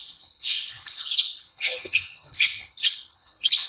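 A series of short, high-pitched squealing animal calls, about eight in four seconds, each sweeping downward and getting louder toward the end. A steady high drone runs underneath.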